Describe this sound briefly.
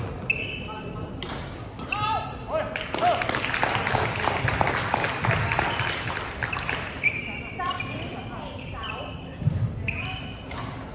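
Sneakers squeaking in short chirps on a wooden sports-hall floor, with sharp hits and footfalls during badminton play.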